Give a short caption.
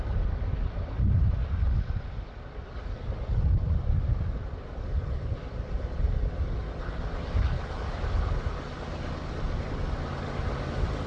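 BNSF diesel freight locomotive engines running with a steady drone.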